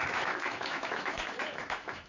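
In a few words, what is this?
applause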